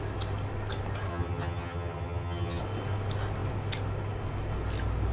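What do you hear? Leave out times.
Fingers squishing and mixing rice and curry on a stainless-steel plate, with about a dozen scattered sharp clicks and a low steady hum underneath.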